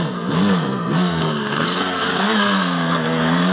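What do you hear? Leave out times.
Honda CR250 two-stroke single-cylinder dirt bike engine revving up and down over and over.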